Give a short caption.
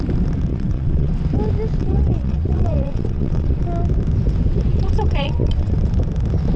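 Steady wind buffeting the camera microphone during a parasail flight, a continuous low rumble.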